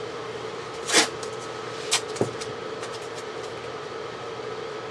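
Blue painter's tape being pulled off and handled: a few short rustling, tearing noises, the loudest a sharp rasp a little under one and a half seconds in, over a steady background hum.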